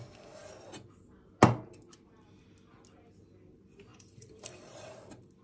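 Meat cleaver slicing through raw chicken breast on a granite countertop. A soft cutting rasp comes first, then the blade strikes the stone with a sharp, loud knock about one and a half seconds in. A second, lighter knock and more slicing come near the end.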